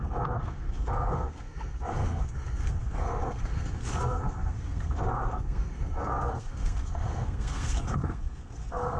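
Mountain bike descending a wet trail, heard from the rider's camera: a steady heavy rumble of wind and trail noise, with short pitched honks repeating about once or twice a second.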